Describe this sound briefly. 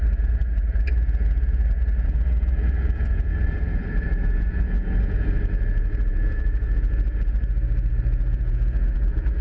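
Caterham Seven race car's engine running hard at racing speed, heard from its open cockpit, the note rising and falling gently with the throttle, over heavy wind buffeting on the microphone.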